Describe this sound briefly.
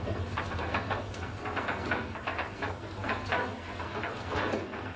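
1963 HIRO elevator without inner car doors making a trip: a few clicks after the button press.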